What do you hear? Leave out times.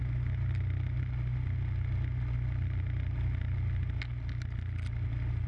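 MTD snowblower's 5 hp engine running steadily under load while the machine throws snow.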